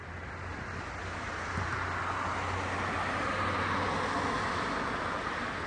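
A motor vehicle passing on the street: tyre and engine noise with a low hum that swells to a peak about halfway through, then fades away.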